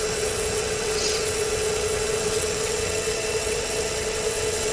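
Dell PowerEdge R210 II 1U rack server's cooling fans running steadily at their settled low speed during POST: a steady hum with one clear tone over a soft airy hiss, about as quiet as this server gets.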